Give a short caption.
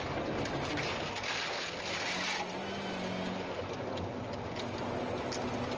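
Volvo 740 rally car heard from inside the cabin, its engine running hard with its pitch rising and falling as it accelerates and shifts. Loose gravel crunches under the tyres and pings against the car's underside.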